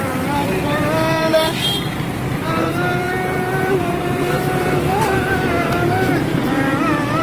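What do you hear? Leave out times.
A voice singing long, wavering held notes without clear words, over a steady low rumble.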